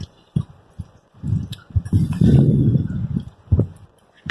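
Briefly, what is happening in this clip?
Spoon stirring thick, cheesy macaroni and cheese in a saucepan: irregular wet squelching.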